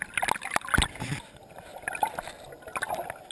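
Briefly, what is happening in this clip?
Whitewater heard from a submerged camera after a capsize.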